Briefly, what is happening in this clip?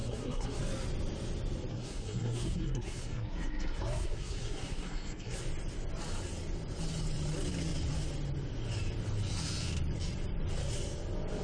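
Steady engine and road rumble inside a moving minibus's cab. Engine notes rise and fall several times as motorcycles pass the other way.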